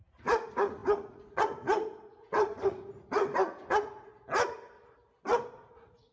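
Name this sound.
dog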